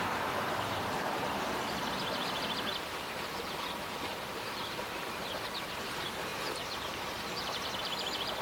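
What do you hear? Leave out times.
Outdoor garden ambience.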